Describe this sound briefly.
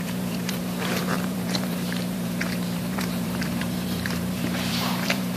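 Soft, scattered wet clicks and smacking sounds from newborn Scottish terrier puppies and their mother, over a steady low hum.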